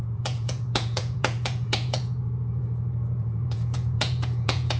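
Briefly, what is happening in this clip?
Hands patting a ball of soft bread dough flat between the palms, pupusa-style.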